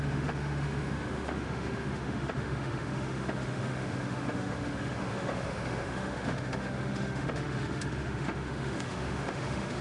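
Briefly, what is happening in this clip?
Heavy rain drumming and pattering on a car's roof and windscreen, heard from inside the car, over the steady hum of its engine as it drives along a flooded road.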